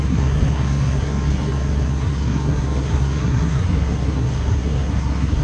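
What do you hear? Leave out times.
Piper Pawnee tow plane's piston engine and propeller droning steadily, heard from inside the cockpit with a rush of air noise over it.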